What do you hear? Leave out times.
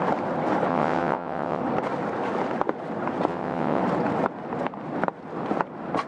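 Steady rain, a dense crackling patter of drops.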